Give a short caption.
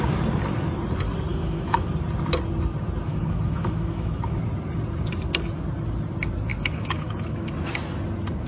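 Small metallic clicks and taps of coaxial cable connectors being handled and screwed onto the ports of a satellite quad LNB. These come at irregular moments over a steady low rumble.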